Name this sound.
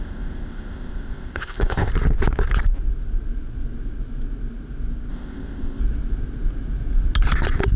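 car interior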